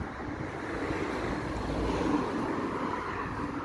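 Wind buffeting the microphone: a steady, low rumbling noise that swells a little about two seconds in.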